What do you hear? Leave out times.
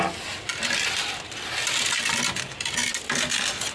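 Knife blade cutting and chopping green bamboo poles resting on a rock: a long series of sharp knocks and cracks, singly and in quick runs.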